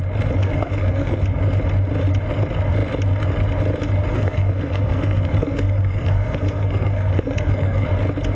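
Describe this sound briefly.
Steady, loud low rumble and hum of a bicycle rolling on pavement, picked up by a camera on the seat post: tyre and road vibration carried into the mount, mixed with wind noise from riding.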